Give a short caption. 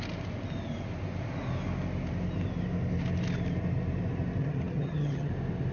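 Steady engine and road rumble heard from inside a vehicle's cab.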